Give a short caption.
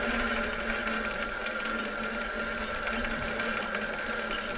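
A small fishing boat's engine and machinery running steadily, a constant hum with a fast, even ticking.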